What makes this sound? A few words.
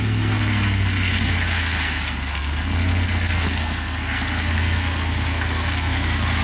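SUV engine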